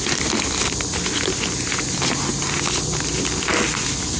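Thin plastic wrapping crinkling and rustling in short, irregular crackles as a drone's remote controller is slid out of it by hand.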